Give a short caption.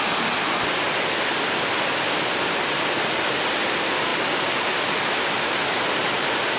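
Waterfall rushing steadily.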